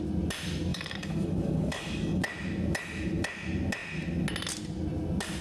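Rounding hammer striking a hot steel horseshoe on a steel anvil, shaping the shoe with steady blows about two a second. Each blow gives a sharp metallic clang with a short ring.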